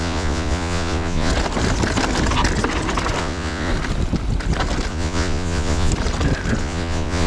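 Wind rushing over an action camera's microphone on a mountain bike riding a dirt trail, with the bike rattling and clattering over the bumps throughout.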